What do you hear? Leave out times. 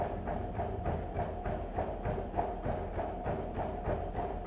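Treadmill running with a steady motor whine.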